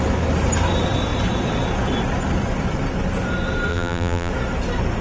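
Road traffic with a city bus's engine running close by, a steady low rumble, with a few faint short high squeaks in the middle.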